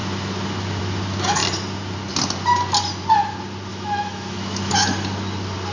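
Heavy diesel engine idling with a steady low hum. A few short, sharp pitched calls sound over it.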